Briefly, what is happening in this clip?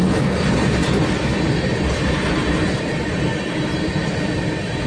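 Norfolk Southern freight train rolling past.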